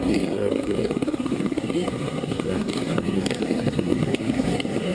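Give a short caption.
1977 SWM 250RS's two-stroke single-cylinder engine under race load, heard from on the bike.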